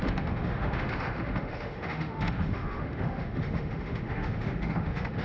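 Wooden roller coaster train climbing the chain lift hill: a steady rumble with rapid clicking and clanking of the lift chain and anti-rollback ratchet, with riders' voices over it.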